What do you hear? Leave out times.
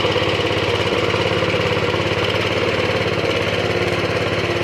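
Sears Suburban 15 garden tractor engine running steadily while the tractor pulls on a chain hooked around a bush.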